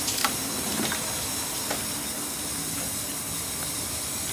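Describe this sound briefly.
Steady hiss with scattered light taps and clicks as hardbound books are handled and pulled from a shelf.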